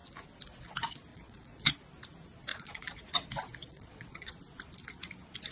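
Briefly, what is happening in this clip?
A metal spoon stirring and scooping through a large bowl of dumplings in chili-oil soup while vinegar pours in from a bottle: a string of irregular, quiet wet clicks, splashes and light clinks.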